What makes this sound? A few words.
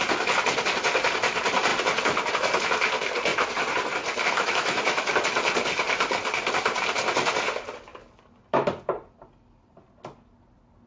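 cocktail shaker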